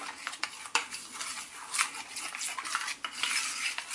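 Metal spoon stirring a thick, wet yoghurt-and-turmeric paste in a small stainless-steel bowl: continuous scraping and squelching, with a couple of sharper clinks of spoon on bowl.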